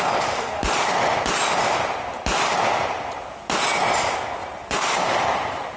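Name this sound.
gunshot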